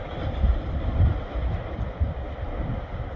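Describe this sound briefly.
Wind buffeting the microphone in uneven gusts: a rough, rumbling noise with no steady tone.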